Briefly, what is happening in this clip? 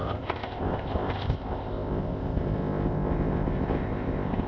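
Wind rushing over the microphone of a mountain bike ridden fast: a steady, loud buffeting rush.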